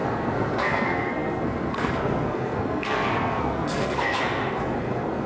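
Baseball bats striking balls in indoor batting cages: sharp cracks about once a second, some with a short ringing ping, echoing in the large hall over a steady background din.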